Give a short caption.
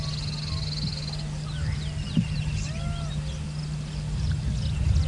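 Forest birds calling: short chirps and arched whistled notes.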